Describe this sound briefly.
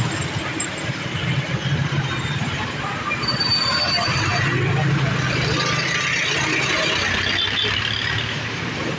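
Slow street traffic heard from a moving motorcycle: small engines of motorcycles, tricycles and cars running at low speed.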